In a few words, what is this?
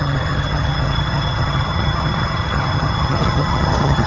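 rumble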